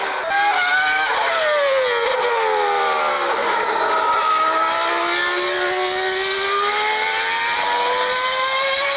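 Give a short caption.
Formula 1 car engine at high revs, its pitch climbing and falling with sudden drops at gear changes.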